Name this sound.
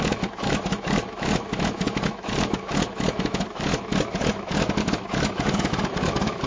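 diesel engine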